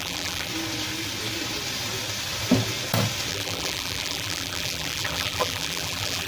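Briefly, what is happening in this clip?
Long beans sizzling in a black wok over a gas flame, with a metal spatula scraping and knocking against the wok as they are stirred.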